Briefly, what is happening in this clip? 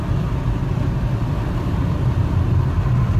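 Road noise inside a car cruising at highway speed: a steady low rumble of tyres and engine, with a faint steady high hum.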